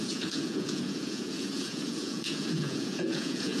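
Courtroom room tone in a pause between spoken clauses: a steady hiss with a faint low rumble, and a single sharp click about two and a half seconds in.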